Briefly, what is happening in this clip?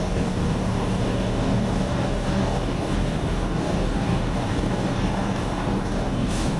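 Steady drone of a semi-truck's diesel engine and tyre noise on a wet road, heard from inside the cab while cruising at highway speed.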